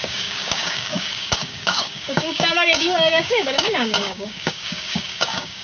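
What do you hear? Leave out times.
A flat spatula stirring and scraping a dry chicken-and-potato filling in an aluminium kadai, with the hiss of frying and many sharp clicks of the spatula against the pan.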